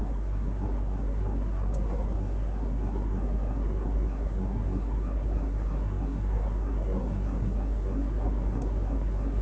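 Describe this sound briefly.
Steady low rumble with background hiss, unchanging throughout.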